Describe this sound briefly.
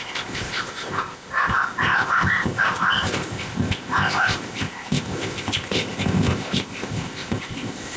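Pomeranian puppies panting and giving short, high puppy yips in a few clusters during rough play.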